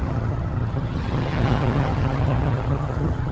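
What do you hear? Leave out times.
Wind buffeting the microphone during a snowstorm.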